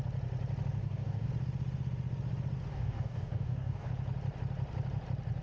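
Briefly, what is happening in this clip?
Ducati Streetfighter V2's L-twin engine.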